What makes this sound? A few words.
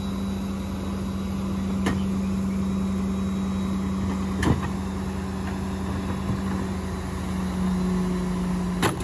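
garbage truck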